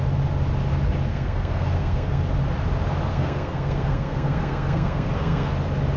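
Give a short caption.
A sailboat's engine running steadily under way, a constant low hum, with water rushing along the hull and wind on the microphone.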